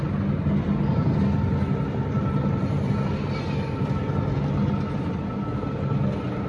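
Powered locomotive turntable rotating under its electric drive: a steady mechanical hum with a faint steady gear whine over it.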